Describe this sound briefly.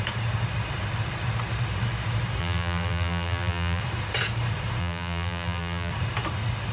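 A steady low hum.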